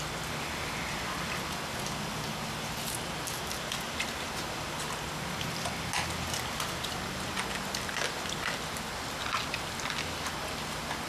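A Rottweiler chewing a whole raw mackerel: irregular wet crunches and clicks of its teeth on the fish, starting about three seconds in, over steady background noise.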